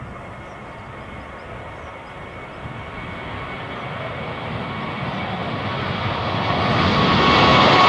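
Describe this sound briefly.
Boeing 737-800's CFM56-7B turbofan engines at takeoff power, building from a distant rumble to loud as the jet rolls down the runway and climbs past, with a whine that falls in pitch as it passes.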